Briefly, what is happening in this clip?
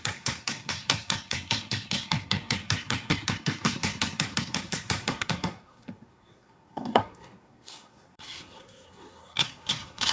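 Cordless drill-driver driving screws into pine boards in several bursts.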